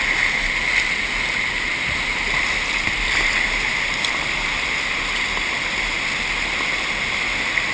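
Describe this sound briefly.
Whitewater rapids rushing steadily right at the water line, with irregular low buffeting thumps of water against the microphone.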